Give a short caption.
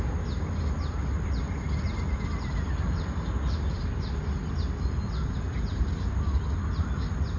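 Outdoor dawn ambience: scattered bird calls and chirps, with a couple of clear falling calls, over a steady low rumble and a thin, constant high-pitched drone with faint ticking.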